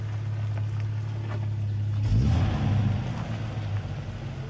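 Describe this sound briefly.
Nissan GQ Patrol's TB42 straight-six petrol engine running low and steady as the 4WD crawls over a deeply rutted dirt track.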